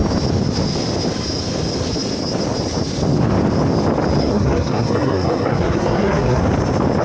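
Quadcopter's electric motors and propellers hovering with a steady high whine, under heavy wind buffeting on the microphone. The sound grows louder about three seconds in.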